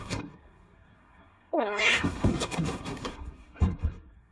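Domestic cat giving one long drawn-out meow that rises and then falls in pitch. A short thump follows near the end.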